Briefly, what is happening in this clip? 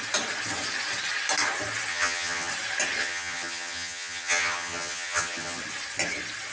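Sliced button mushrooms sizzling in hot oil in a steel kadhai, the sizzle growing a little louder as they fry.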